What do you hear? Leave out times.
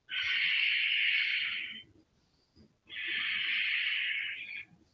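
A woman's slow, audible breathing while she holds a plank.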